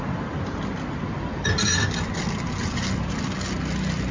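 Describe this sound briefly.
Steady low rumble of street traffic.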